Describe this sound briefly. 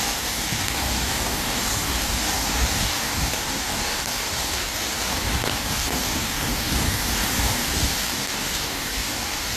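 Rain falling on wet stone paving, a steady hiss, over a low, unsteady rumble, with a couple of sharp clicks.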